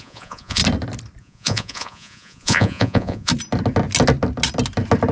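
Cut bamboo pole being handled: a knock or two, then a fast run of clacks and rattles lasting about three seconds.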